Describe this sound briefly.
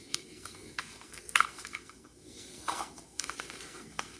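Plastic clicks, taps and rubbing from handling a Renault Megane II steering column switch and airbag clock spring assembly.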